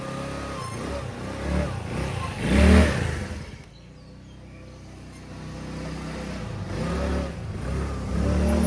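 Motor scooter engine revving and pulling away, its pitch climbing with each opening of the throttle; it is loudest about two and a half seconds in and again near the end.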